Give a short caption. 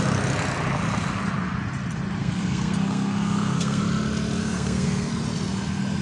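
Motor vehicle engines passing one after another.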